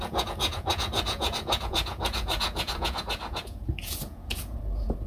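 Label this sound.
lottery ticket scratching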